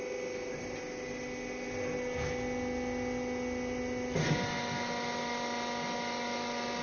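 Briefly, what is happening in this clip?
Hydraulic pump of an 80-tonne Durma HAP 2580 CNC press brake running with a steady hum; its note changes as the ram comes down for a bend.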